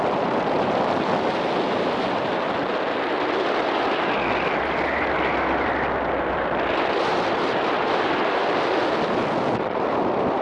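Steady wind rushing over the microphone of a paraglider in flight.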